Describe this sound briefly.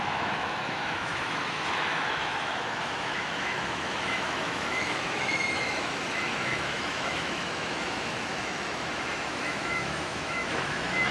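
Jet engines of a Skymark Airlines Boeing 737-800, its CFM56 turbofans running as it rolls out along the runway and taxis, a steady rush of noise.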